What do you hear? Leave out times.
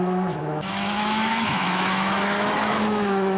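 Rally car engine revving hard and changing gear as the car passes at speed, its pitch climbing and dropping in steps with each shift, over tyre noise on a wet road. A few separate passes follow one another.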